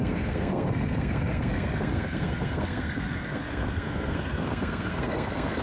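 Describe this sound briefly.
Tinkerbell-class 7.25 inch gauge miniature steam locomotive running with its passenger cars, steam hissing over the rumble of the train, with wind noise on the microphone.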